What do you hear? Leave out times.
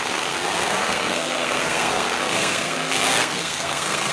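Several demolition-derby pickup truck engines revving up and down at once, their rising and falling pitches overlapping, with a few sharp bangs of the trucks crashing into each other.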